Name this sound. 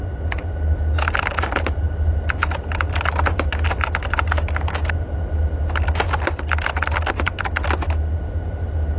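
keyboard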